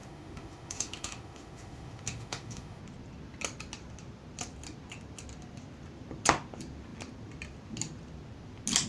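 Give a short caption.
Irregular small clicks and snaps of rubber bands being wound and stretched around balsa-wood sticks to bind them into a cross.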